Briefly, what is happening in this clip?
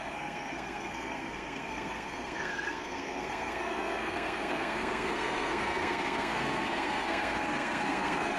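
Small petrol engine driving a belt-driven flail mulcher, running steadily under load as the flails chop grass, over the compact tractor's own engine.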